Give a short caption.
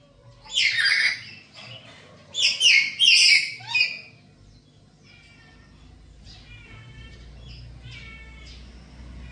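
Black-capped lories calling.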